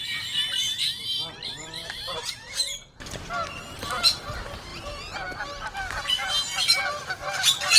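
Birds calling, many short calls overlapping one another, with a brief break about three seconds in.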